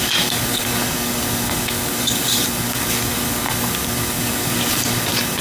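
Light scattered taps and a brief scrape of a cardstock strip dabbing acrylic paint onto a canvas and picking paint up from a paper plate, over a steady low hum.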